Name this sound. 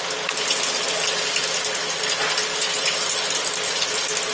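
rain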